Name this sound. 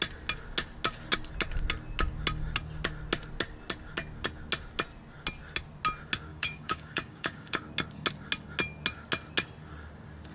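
knife chopping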